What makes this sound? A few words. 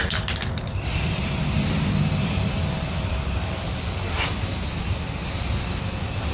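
spray can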